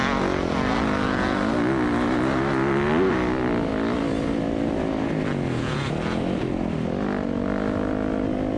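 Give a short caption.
Dirt bike engine heard close up from the bike being ridden around a motocross track, revving up and dropping again and again as it accelerates out of turns and backs off.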